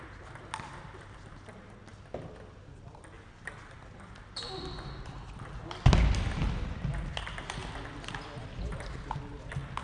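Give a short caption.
Table tennis ball being struck with bats and bouncing on the table in rallies, in a short run of sharp clicks, with people's voices and shouts in a reverberant sports hall.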